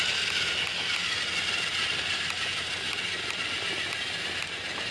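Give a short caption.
Battery-powered Trackmaster toy train motors and gearboxes whirring as the engines run along plastic track, with small clicks.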